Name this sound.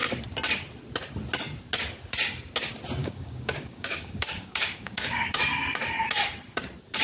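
bark chopping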